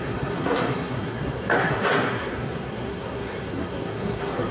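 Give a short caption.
Steady gym background rumble with a few sharp knocks, like weights being set down.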